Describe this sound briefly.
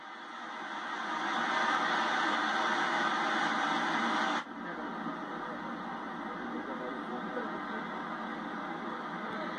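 Loud, even rush of fast-flowing floodwater, from a torrent of muddy water running down a street.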